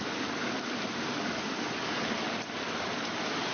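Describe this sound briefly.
Rushing water of a forest stream: a steady, loud, unbroken rush.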